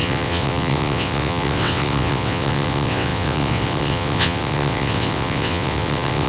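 Metal kitchen tongs clicking and clacking against a stainless steel pot and each other as chicken pieces are lifted in: irregular sharp clicks, the loudest about four seconds in, over a low steady hum.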